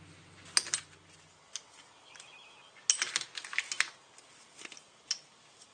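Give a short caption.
Chrome pushrod tubes clinking and knocking as they are handled and set down on a workbench among other metal parts: a scatter of light, sharp metal clicks.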